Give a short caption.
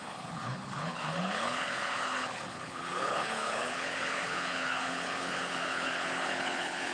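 Off-road buggy's engine revving hard and held at high revs as it claws through a deep mud bog.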